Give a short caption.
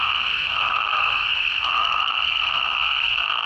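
A chorus of spadefoot toads calling.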